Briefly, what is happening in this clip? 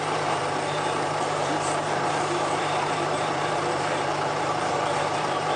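Whirlpool AWM5145 front-loading washing machine running its spin after the wash: a steady hum and whir from the motor and turning drum.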